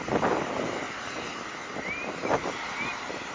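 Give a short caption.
Uneven rushes of wind and machinery noise, swelling and fading.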